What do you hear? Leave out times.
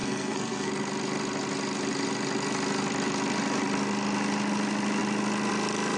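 Small Mamod toy steam engine running steadily under steam with an even whirr.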